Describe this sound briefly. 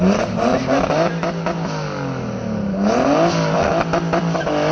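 Drift car engines revving hard, the engine note climbing and falling over and over.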